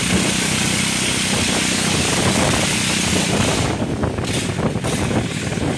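Small motorised canoe's engine running steadily, with a hiss over it that briefly drops out twice near the end.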